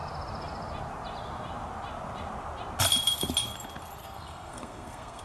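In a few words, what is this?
disc golf basket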